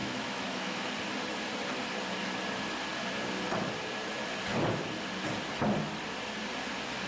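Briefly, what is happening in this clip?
Steady whir of running workshop machinery, with a few short knocks and clanks scattered through.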